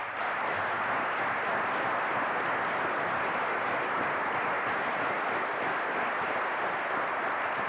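Audience applauding, a steady even clapping that starts all at once and holds level throughout.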